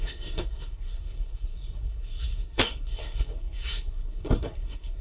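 A few sharp knocks and clicks with some rustling as objects are handled and set down at a workbench, over a steady low hum.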